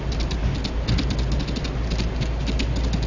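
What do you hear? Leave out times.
A felting needle stabbing again and again into a wool felt piece, making rapid, crisp little crunching ticks.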